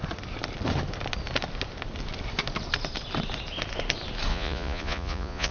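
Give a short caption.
Small campfire of twigs and kindling catching, crackling and popping, with dry twigs rustling and snapping as more are laid on.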